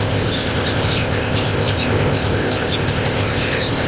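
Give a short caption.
A large flock of blackbirds calling together: many short, high, falling chirps and whistles overlapping without a break, over a steady low hum.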